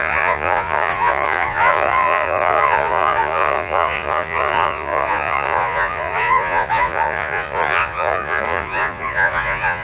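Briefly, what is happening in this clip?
A crowd of harnessed sled dogs barking, yipping and howling all at once in a dense, unbroken chorus.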